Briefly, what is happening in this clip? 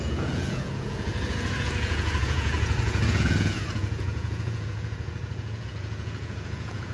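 A motor vehicle's engine running close by.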